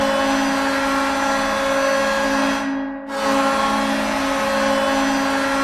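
Reading Royals arena goal horn blowing in two long, steady blasts, with a short break about two and a half seconds in.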